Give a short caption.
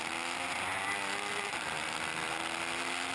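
2015 Yamaha R3's 321 cc parallel-twin engine, fitted with a cheap aftermarket muffler, revving hard at racing speed. Its pitch climbs and drops again and again through gear changes and braking for corners, under a steady wind rush.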